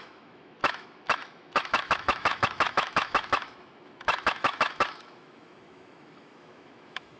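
E&L AK-104 airsoft rifle with a Wolverine Inferno HPA engine firing: two single shots, then a rapid string of about a dozen sharp cracks at roughly six a second, then a shorter string of about six. It then falls quiet apart from one faint tick near the end.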